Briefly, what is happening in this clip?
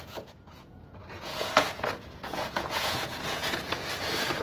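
A sheet of stiff paper being rolled and worked into a cone by hand, rustling and crackling irregularly. It stops briefly a few times.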